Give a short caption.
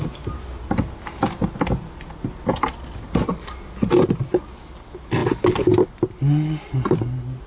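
Wooden beehive frames being pried loose with a hive tool and lifted out of a wooden hive box: an irregular string of sharp wooden knocks, clicks and scrapes.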